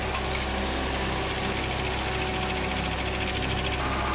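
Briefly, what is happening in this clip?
Stump grinder running under load, its engine driving the toothed cutting wheel into a tree stump: a steady mechanical drone with a fine, rapid rhythm that shifts in texture a few times.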